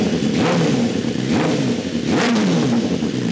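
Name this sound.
motorcycle engine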